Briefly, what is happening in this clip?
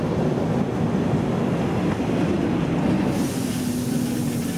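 Electric regional train running into a station and coming to a stop.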